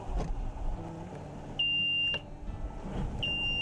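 Alarm buzzer on a sailboat's diesel engine control panel sounding a steady high beep: a short one about two seconds in and a longer one starting near the end, over a low rumble with a few sharp clicks. This is the warning buzzer that sounds with the ignition on around engine start.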